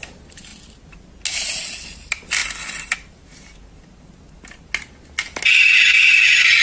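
Light clicks and scrapes of a die-cast toy car being handled and turned over in the fingers, a few sharp clicks among them. Near the end a much louder steady whirring buzz starts and keeps going.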